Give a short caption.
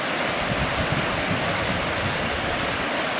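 Steady rushing of a stream of water pouring through a rocky riverbed, an even hiss with no break, with gusty low rumbling of wind on the microphone.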